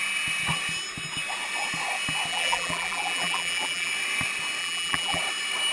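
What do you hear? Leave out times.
Corded electric leaf blower running steadily with a constant whine, while a boxer dog snaps and bites at its nozzle, giving irregular clacks and knocks over the blowing.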